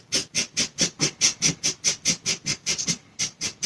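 Felt-tip marker scribbling back and forth on a paper towel, a quick, even run of scratchy strokes at about five a second.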